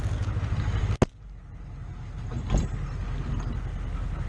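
Humvee engine running with a steady low rumble. About a second in there is a sharp click, after which the sound drops away briefly and builds back. A second, duller knock comes a little before the middle.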